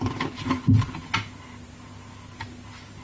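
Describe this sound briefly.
Pages of a paperback book rustling and flipping as it is opened and leafed through, in a few short flurries.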